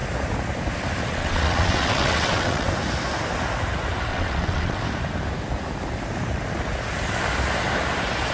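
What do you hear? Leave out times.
Small waves breaking and washing up a sandy beach.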